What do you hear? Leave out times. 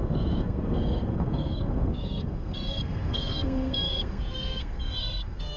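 Airflow rushing loudly over the microphone in paraglider flight, with a paragliding variometer beeping.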